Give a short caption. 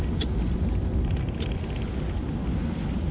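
Steady low rumble of tyre and engine noise from a Mercedes-Benz car driving on the road, heard inside the cabin.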